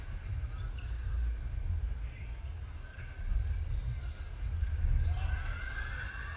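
Badminton play on a wooden sports-hall floor: footfalls thudding and sport shoes squeaking, with a few short squeaks rising in pitch about five and a half seconds in. A steady low rumble fills the hall, with distant voices of other players.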